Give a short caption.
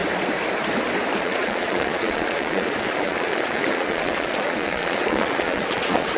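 Water of a shallow, rocky stream running over stones in a steady rush.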